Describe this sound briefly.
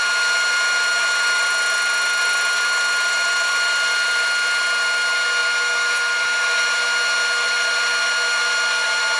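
Band saw running steadily, its blade cutting through a small firewood log to slice off thin discs.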